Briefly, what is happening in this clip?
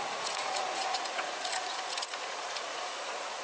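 Scattered light clicks and knocks over a steady hiss.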